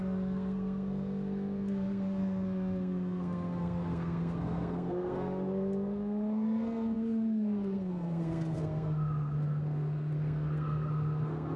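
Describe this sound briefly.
Ferrari 430 Scuderia's 4.3-litre V8, heard from inside the cabin, running hard with the engine note rising and falling repeatedly as the throttle opens and closes through corners, with quick steps in pitch at the gearshifts.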